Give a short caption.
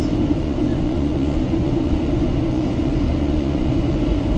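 Boeing 737-800 cabin noise during descent: the steady rumble of its CFM56 jet engines and the airflow.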